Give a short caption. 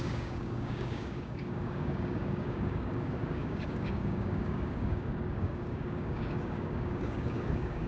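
Steady wind and moving-water noise around a small fishing boat.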